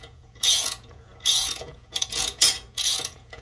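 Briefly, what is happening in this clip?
Socket ratchet wrench turning a toilet-seat anchor bolt: short rasping bursts of pawl clicks, one per back-stroke of the handle.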